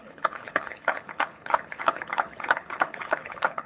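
A few people clapping their hands. The loudest claps come evenly, about three a second, with fainter claps from others in between.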